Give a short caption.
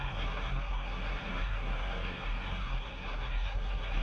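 Alumicraft single-seat Class 10 off-road race car's engine running hard, its pitch rising and falling again and again with throttle and gear changes, over a constant noisy background.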